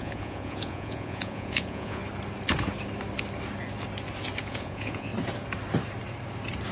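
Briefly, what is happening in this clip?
Plastic shrink-wrap being peeled and torn off a pair of AA batteries by hand.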